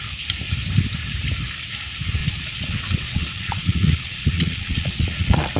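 Hands moving in shallow muddy swamp water at an eel hole, making an irregular run of soft low sloshes and squelches that grow livelier in the second half. A steady high-pitched whine runs throughout.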